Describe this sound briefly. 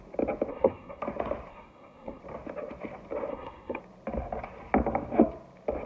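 A deck of cards being handled and shuffled on a table: scattered light clicks and taps.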